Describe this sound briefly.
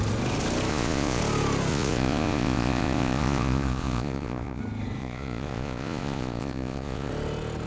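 Yamaha ATV engine running under load on a rough muddy track, heard from the rider's seat, its pitch rising and falling as the throttle changes.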